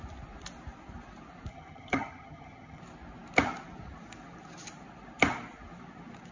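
Scissors snipping through clear adhesive tape around a paper cut-out: four crisp snips about a second and a half apart, the last two loudest, with fainter blade ticks between.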